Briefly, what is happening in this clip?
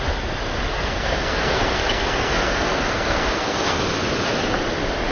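Surf breaking and washing against the stone blocks of a rock jetty, a steady rushing noise, with wind rumbling on the microphone.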